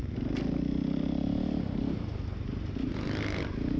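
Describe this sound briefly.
A tracked snow machine's engine running hard under load, revving up and down without a break.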